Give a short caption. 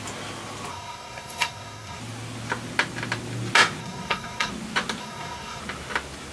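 Irregular light clicks of a small screwdriver and tiny screws as the screws are undone one by one from a Commodore 64 keyboard.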